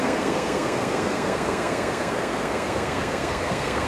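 Small surf breaking and washing up the sand in a steady rush of water.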